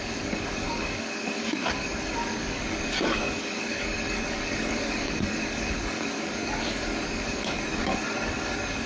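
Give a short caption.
A metal spoon stirring cooked rice in a large metal pot, with about half a dozen sharp clinks and scrapes of metal on metal at irregular intervals over a steady background hiss.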